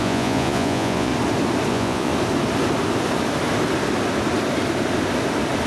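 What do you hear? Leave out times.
Rough storm surf breaking on a sandy beach: a steady, unbroken wash of waves.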